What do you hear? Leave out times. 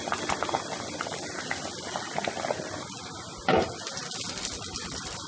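Pot of sambar simmering.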